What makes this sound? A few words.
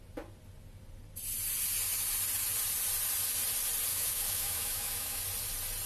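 pouring water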